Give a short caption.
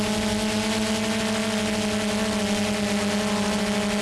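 DJI Phantom 2 quadcopter's propellers and motors humming steadily, picked up close by the camera mounted on the drone.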